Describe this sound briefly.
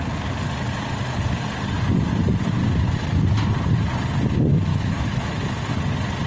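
Maxxi Bimo 102 combine harvester's engine running steadily.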